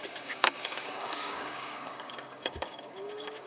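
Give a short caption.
Hand ratchet clicking in short runs as the rear brake caliper bolts are turned by hand, with metal tools clinking.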